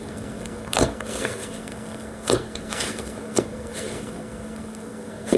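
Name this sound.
slime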